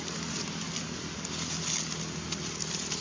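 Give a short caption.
Outdoor background noise: a steady low rumble and hum with scattered faint, short crackles.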